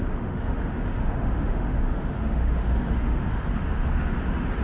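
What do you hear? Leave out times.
City street ambience: road traffic making a steady low drone with an even hiss above it, no single event standing out.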